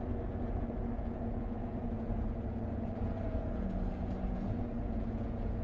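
Scania N270UD double-decker bus's five-cylinder diesel engine running steadily, heard from inside the passenger saloon: a deep rumble under a steady hum, with a lower tone joining briefly about four seconds in.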